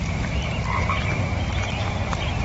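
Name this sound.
frog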